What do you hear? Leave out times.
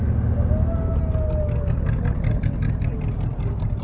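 Vehicle engines running close by.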